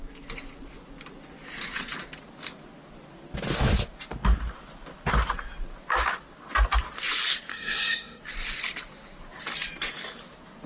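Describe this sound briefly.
Scattered knocks and thumps of tools and wood on timber roof rafters, with bursts of scraping and rustling in between.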